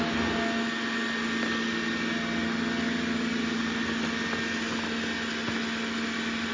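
Steady low electrical hum over a faint hiss, with a few faint taps as a cardboard product box is picked up and turned in the hands.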